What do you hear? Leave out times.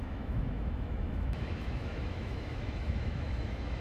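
Steady low rumble of city street noise: traffic and engine drone with no clear single source.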